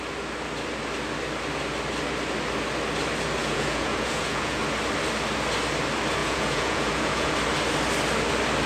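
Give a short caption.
Steady hiss of background noise, slowly growing louder.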